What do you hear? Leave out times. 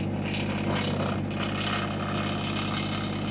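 Massey Ferguson GC-series subcompact tractor's diesel engine running steadily under load while the backhoe works.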